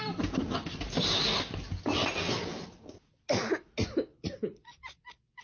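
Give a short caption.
Cats fighting: a short wavering yowl.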